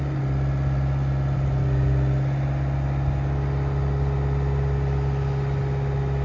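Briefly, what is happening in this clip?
Cat 289C compact track loader's diesel engine running steadily.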